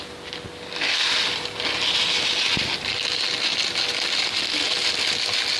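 Plastic Mie Sedaap Goreng instant-noodle packet crinkling as crushed dry noodles are shaken out of it and rattle into a plastic bowl. It makes a dense run of small clicks and rustles starting about a second in, with one sharp knock partway through.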